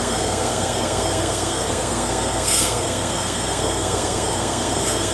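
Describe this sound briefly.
Spark-gap Tesla coil.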